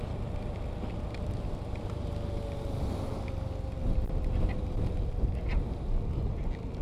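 Royal Enfield Scram 411's single-cylinder engine running steadily as the bike rides along a wet road, with tyre hiss and wind noise over it.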